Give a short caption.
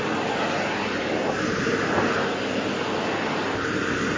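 Vacuum cleaner running steadily with its floor-brush nozzle being pushed through a cat's fur, the suction hiss shifting a few times as the nozzle moves.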